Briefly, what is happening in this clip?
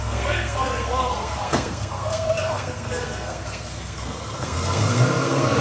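Hot rod engines running at low speed as cars roll slowly past, their deep rumble rising and falling several times, with people talking over it.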